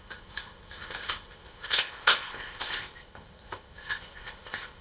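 Plastic and metal frame of a Graco Pack 'n Play playard being folded: a run of irregular clicks and clatters as the side-rail locks are released and the frame collapses, loudest about two seconds in.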